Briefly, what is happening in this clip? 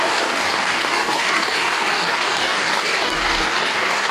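Concert hall audience applauding steadily.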